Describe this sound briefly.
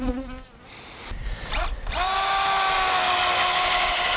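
Honey bees buzzing close to the microphone.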